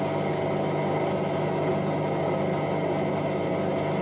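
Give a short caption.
Hotpoint 9530W washing machine running with its drum turning, its brushed motor giving a steady hum with several tones that holds even throughout.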